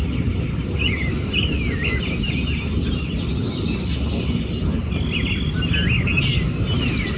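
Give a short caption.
Birds chirping over a low, steady outdoor rumble, with two sharp clicks.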